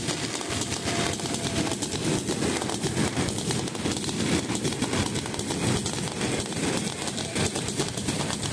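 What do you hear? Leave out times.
Fireworks going off in a dense, unbroken barrage of rapid crackling pops and bangs.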